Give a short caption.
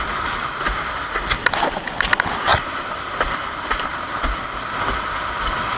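Wind buffeting the camera on a windsurf rig, over water rushing and sloshing past a Fanatic Bee board sailing fast through chop. A few sharp knocks and slaps come as the board bounces over the chop.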